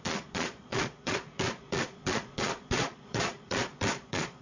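Meat tenderizer mallet pounding thin slices of beef through plastic wrap on a wooden cutting board: a steady run of sharp blows, about three a second.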